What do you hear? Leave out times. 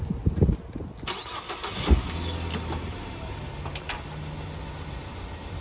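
Car engine idling.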